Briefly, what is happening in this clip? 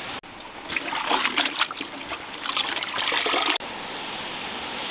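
Food sizzling in a large wok while a wooden spatula stirs and scrapes through it.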